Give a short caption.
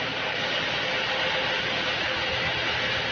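Sawmill band saw running and ripping a squared mahogany block into slabs: a steady, dense machine noise with a constant whine, unbroken throughout.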